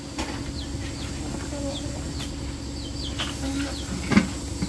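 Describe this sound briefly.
Birds making repeated short, high, falling chirps over a steady low hum.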